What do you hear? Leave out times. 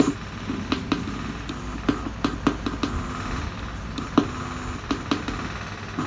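Intermittent crackles and clicks from a Sony CFS-1000S boombox's audio, with faint low pitched sound between them, as the circuit board by the volume slider is handled: the sign of broken traces and joints at that slider.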